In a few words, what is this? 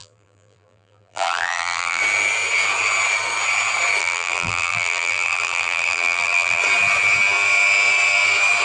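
hand mixer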